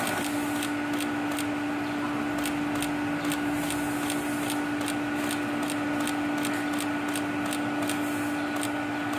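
A steady hum with light, high clicks repeating about twice a second.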